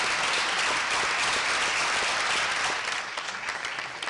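Theatre audience applauding, a dense steady clapping that begins to die down about two and a half seconds in, thinning to scattered claps.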